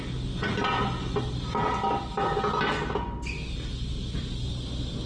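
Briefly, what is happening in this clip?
Irregular metal clanks and knocks of an engine oil sump being worked free of its sealant and pulled down off the Ford 1.0 EcoBoost three-cylinder engine.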